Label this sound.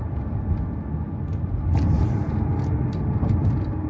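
vehicle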